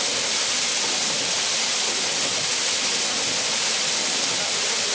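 Water gushing and splashing onto the horizontal paddle wheel (kvernkall) of a Norse watermill, turning its upright wooden shaft: a loud, steady rush of spray.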